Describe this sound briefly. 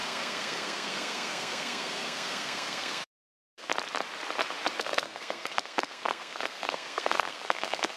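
Steady rain falling and pattering on surfaces, with many drops ticking.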